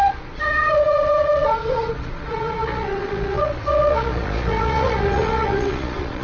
Beitou Hot Springs Museum, Taipei City - flute